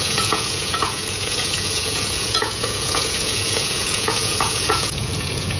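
Vegetables sizzling in hot oil and ghee in a pressure cooker while a metal spoon stirs them. The spoon clinks sharply against the pot about eight times.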